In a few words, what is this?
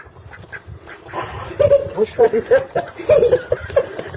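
duck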